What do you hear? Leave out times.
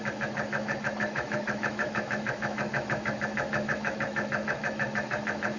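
Milling machine spindle turning a boring head whose cutter is taking a cut into the edge of a metal part, hand-fed down with the quill lever: a steady machine hum with a rapid, regular beat of the cutter striking the metal.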